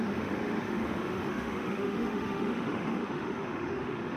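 WAP-7 electric locomotive of a departing passenger train rolling slowly past, a steady rumble of its wheels on the rails.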